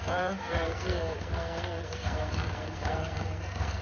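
Innu frame drum beaten in a steady, fast, continuous pulse, with a voice singing a chant over it.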